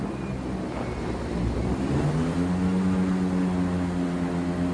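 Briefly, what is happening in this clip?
Airboat engine and air propeller running at speed.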